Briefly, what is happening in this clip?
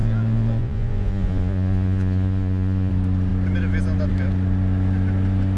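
Race car engine heard from inside the cabin under hard driving on track.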